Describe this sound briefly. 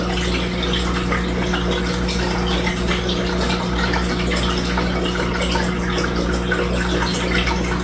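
Aquarium water trickling and bubbling at the surface, many small drips and splashes over the steady low hum of the tank's pump.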